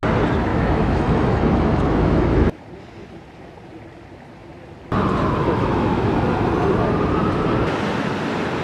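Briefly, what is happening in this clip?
City street traffic sounds in a string of hard-cut clips: steady vehicle and road noise.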